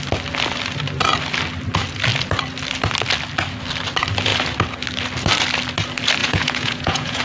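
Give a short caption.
A small metal hand hoe chopping into earth and leaf litter.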